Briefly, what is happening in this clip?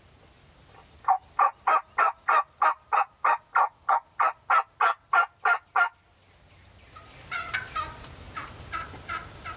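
Turkey yelping.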